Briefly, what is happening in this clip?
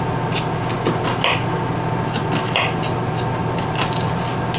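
Chef's knife dicing an onion.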